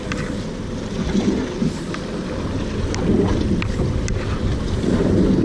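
Wind rumbling on the microphone over water around a small boat, with a few faint clicks.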